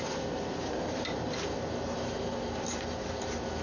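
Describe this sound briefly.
Hand tap cutting 1/2-inch 13-tpi threads into 4140 steel plate, turned by hand through a tapping guide.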